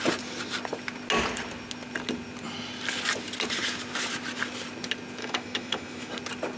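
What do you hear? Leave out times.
A hand tool clinking and scraping against the Torx retaining screw of a brake disc as it is fitted and worked on the screw head.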